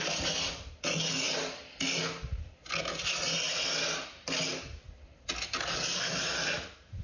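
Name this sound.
frost scraping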